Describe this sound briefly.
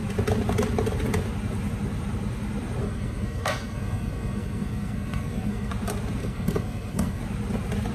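Boiled potatoes knocking and sloshing inside a lidded plastic bowl as it is shaken to mix in the spices, with irregular clicks and knocks over a steady low hum.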